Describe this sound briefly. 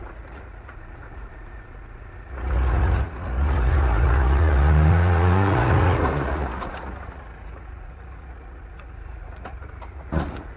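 Off-road vehicle's engine revving in bursts while crawling up a rocky obstacle.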